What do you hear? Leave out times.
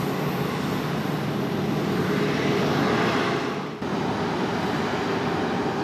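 Boeing 737-400's CFM56 turbofan engines running steadily at taxi power as the airliner rolls past, with a low steady hum under the engine noise.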